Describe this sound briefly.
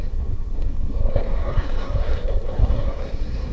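Paint pen's tip scratching along the edge of a steel ruler on a stretched canvas in two drawn strokes.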